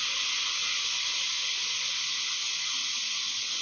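FJ6000 urinal flush valve with a Cobra EL-3013 infrared sensor retrofit, flushing on its own after the sensor's delay. The open outlet sends a steady, hissing jet of water into a steel trough.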